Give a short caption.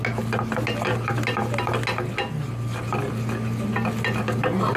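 Wooden spatula stirring and scraping a flour roux around a stainless steel saucepan, a quick irregular run of short scrapes and taps against the pan, over a faint sizzle and a steady low hum. The roux is being toasted on past white toward the blond stage.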